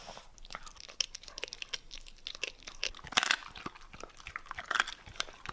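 Siberian husky chewing food close up: irregular sharp crunches, the loudest about three seconds in.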